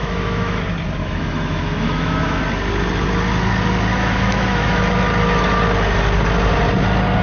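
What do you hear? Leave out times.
John Deere 4066M compact tractor's diesel engine running steadily, growing louder as the tractor comes nearer.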